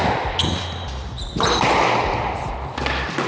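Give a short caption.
Squash rally.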